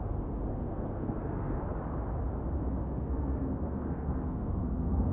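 The 'Outbound' noise-masking soundscape from the Bose Sleepbuds 2 sound library: a steady, deep wash of noise that feels like a windy city. A faint steady hum comes in about halfway through.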